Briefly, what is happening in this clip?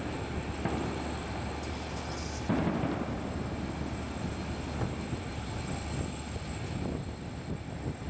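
Steady rumbling noise with a few sharp knocks.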